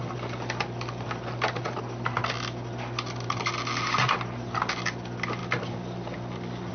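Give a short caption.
Irregular plastic clicks and scrapes as a 9-volt battery is pried out of an old smoke detector's brittle plastic battery compartment with a metal rod.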